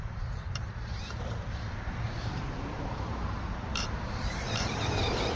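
An FTX Ravine RC rock crawler running its electric motor and drivetrain as it drives over dirt and up a steep earth bank, with a few sharp clicks and a steady low rumble. It grows louder near the end as it climbs toward the microphone.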